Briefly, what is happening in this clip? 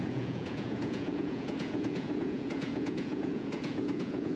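The 5UP Green Line express passing on the next track at speed.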